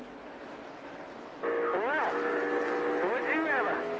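NASCAR stock car engine noise from the race broadcast. About one and a half seconds in it turns suddenly louder, a steady engine note that revs up and back down twice.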